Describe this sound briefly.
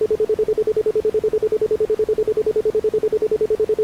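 Isochronic tone: a steady 432 Hz pure tone switched on and off in rapid, even pulses, with no other sound.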